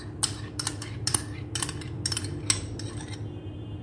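Metal spoon clinking and scraping against glass bowls as yogurt is scooped out onto the chicken: about eight sharp clinks, roughly two a second, that stop about three and a half seconds in.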